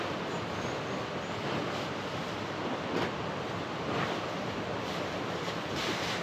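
Steady rushing noise of water, even and unbroken, with a few faint swells.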